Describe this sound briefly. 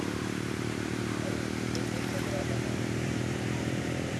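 Small boat's motor running steadily.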